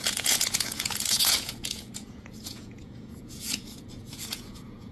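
Foil Magic: The Gathering booster pack wrapper being torn open and crinkling for about a second and a half, ending in one loud rip. Then comes the softer swish of the cards being slid out and handled a few times.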